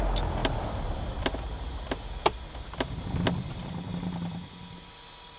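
Cessna 310 twin-engine airplane shutting down at the fuel pumps: the engines' low rumble winds down and stops about four seconds in, with a string of sharp clicks along the way. A faint steady high whine is left afterwards.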